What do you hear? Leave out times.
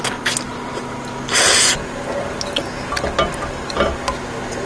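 A person slurping ramyeon noodles and chewing, in short slurps spread through the stretch, over a faint steady hum.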